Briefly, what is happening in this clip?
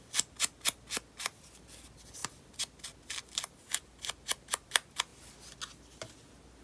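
Ink blending tool dabbed repeatedly against the edges of a small paper cut-out to ink them.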